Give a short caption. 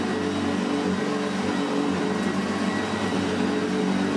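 Hoover Junior 1436 Mk1 upright vacuum cleaner. A few clicks.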